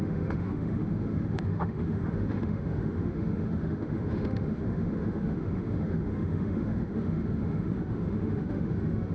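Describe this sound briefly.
Steady low rumble inside a jet airliner's cabin, from its engines at idle while the aircraft taxis slowly or holds on the taxiway.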